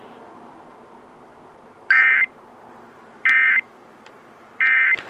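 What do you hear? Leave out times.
FM radio playing the close of an Emergency Alert System test.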